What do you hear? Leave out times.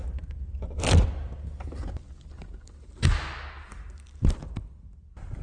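A stiff handbag being handled close to the microphone.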